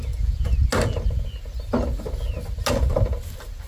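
Three sharp knocks about a second apart, the first the loudest: hammering at the edge of a corrugated roof sheet. Faint bird chirps sound in the background.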